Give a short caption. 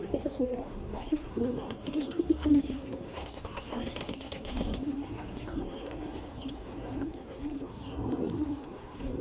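A loft full of domestic pigeons cooing, many low call notes overlapping and repeating without pause.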